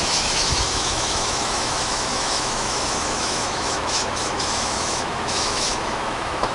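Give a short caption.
Aerosol cleaner spray hissing onto a Jeep Wrangler's bare rear wheel hub and brake parts.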